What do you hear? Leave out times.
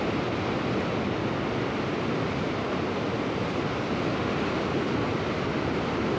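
Ocean surf breaking against a rocky shore, heard as a steady, even rush of noise with no single wave standing out.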